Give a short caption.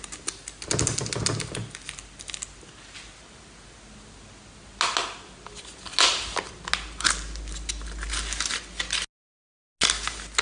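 Small handling sounds of slime play: a plastic spoon scraping and tapping in a small plastic makeup compact and in the slime, and sharp clicks of plastic cases being handled.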